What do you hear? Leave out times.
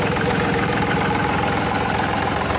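Fordson Dexta tractor's three-cylinder diesel engine, just brought back to life after restoration.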